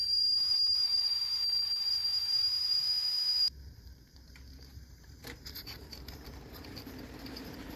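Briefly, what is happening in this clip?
Bing 0 gauge live steam locomotive.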